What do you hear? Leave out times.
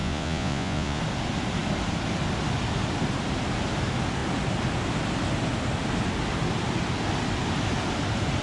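Waterfall in high snowmelt flow: a loud, steady rush of falling water.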